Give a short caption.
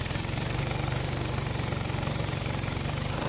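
Long-tail boat engine running steadily, driving a wooden river boat.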